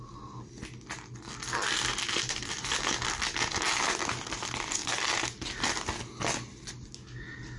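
Shiny foil wrapper of a Tim Hortons Upper Deck hockey card pack being torn open and crinkled by hand. The crackling rustle builds about one and a half seconds in, is loudest near the middle, and dies away about six and a half seconds in.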